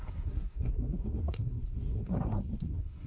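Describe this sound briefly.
Wind rumbling on the microphone over scattered knocks and rustles of movement on snow-covered ice.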